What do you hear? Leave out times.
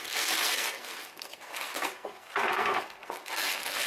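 Plastic protective wrapping being pulled off a steel roof ridge cap and crumpled by hand: loud, irregular crinkling and tearing.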